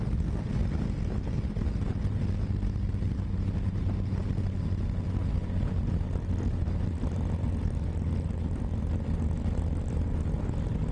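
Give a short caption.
Yamaha Tracer 900 GT's 847 cc inline-three engine under way at road speed.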